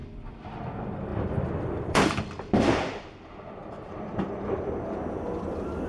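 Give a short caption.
AR-15 rifle in .223 Remington firing single shots.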